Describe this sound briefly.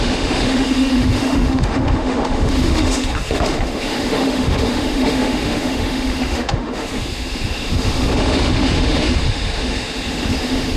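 Mountain bike riding along a rough dirt trail: wind rumble on the rider's microphone, with the bike rattling and clattering over the bumps throughout.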